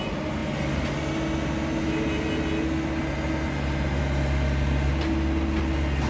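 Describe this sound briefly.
Hyundai mini excavator's diesel engine running steadily under load as the machine tracks up onto the bed of a dump truck.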